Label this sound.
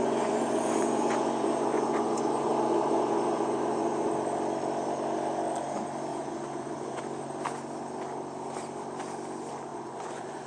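engine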